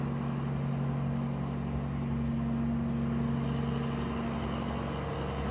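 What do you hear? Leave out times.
Old John Deere 690B excavator's diesel engine running as the machine swings and tracks.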